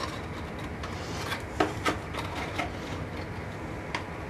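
Cardstock paper pieces handled and pressed together by hand: a few scattered light clicks and paper taps over faint room noise.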